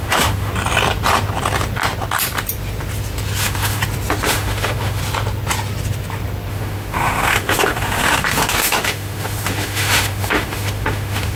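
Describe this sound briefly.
Scissors snipping through folded sheets of coloured paper, in several short runs of crisp cuts with pauses between them.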